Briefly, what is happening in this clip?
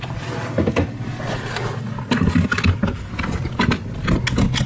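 Irregular light knocks, taps and scrapes of wooden window-frame pieces being handled and fitted around a glass pane, over a faint low hum.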